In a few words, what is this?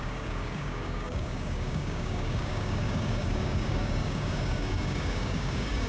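car engine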